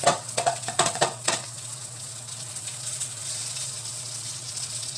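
Pasta and egg mixture being poured into a hot buttered frying pan and sizzling. A quick series of sharp taps and knocks comes in the first second and a half as it goes in, then a steady sizzle.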